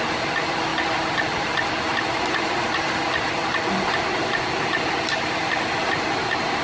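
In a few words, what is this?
ticking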